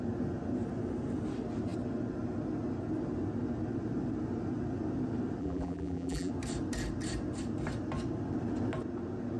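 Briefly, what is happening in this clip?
Steady roar of a gas forge burner running.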